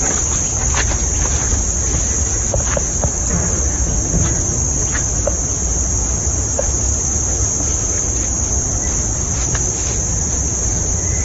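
Steady, high-pitched insect chorus droning without a break, faint, with a few scattered soft clicks and rustles of footsteps on a forest path.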